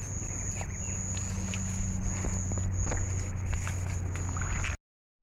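Footsteps squelching and splashing through deep mud and muddy water, irregular soft knocks, over a steady high-pitched whine.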